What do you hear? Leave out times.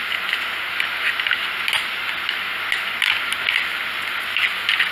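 Irregular small metal clicks and taps of needle-nose pliers working the throttle linkage rod off a Stihl chainsaw's carburetor.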